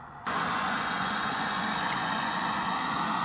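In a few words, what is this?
TV static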